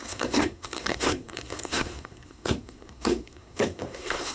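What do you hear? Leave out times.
Thick glossy slime squeezed, pressed and stretched by hand, its trapped air pockets popping in sharp, irregular clicks and pops.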